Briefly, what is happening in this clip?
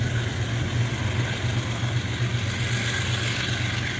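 Two U20C diesel-electric locomotives pushing as helpers at the tail of a loaded grain train, their diesel engines running under load with a steady low drone. The sound fades gradually as they move away.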